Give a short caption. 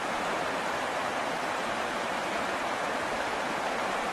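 Chehalis River floodwater rushing across a paved road.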